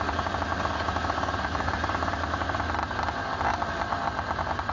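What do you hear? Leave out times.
Two-stroke motorized-bicycle engine running while under way.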